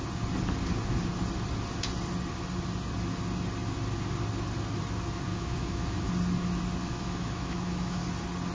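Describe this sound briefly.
Four sharp knocks or clicks.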